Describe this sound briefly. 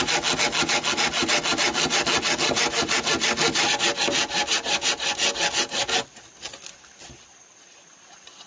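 Hand saw cutting through green bamboo poles with quick back-and-forth strokes. It comes in bouts: a long one, a short pause, a louder one.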